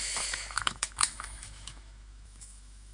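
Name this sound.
plastic film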